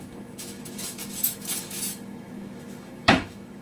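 Metal cutlery clinking and rattling against dishes in a quick run of light knocks, then one sharp clack about three seconds in.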